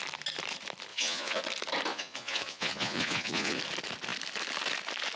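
Packaging being crumpled and handled: a dense, irregular run of crinkling and crackling.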